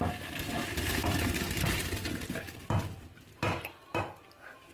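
Hot pasta water and fusilli poured from a cooking pot into a colander in a stainless steel sink, the water gushing and splashing for about three seconds with a few knocks. Near the end come two sharp metallic clanks of the pot against the sink.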